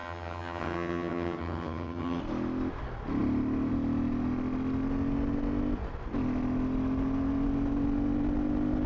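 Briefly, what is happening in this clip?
KTM RC390's single-cylinder engine under way, its note climbing steadily in each gear and breaking off briefly at several gear changes.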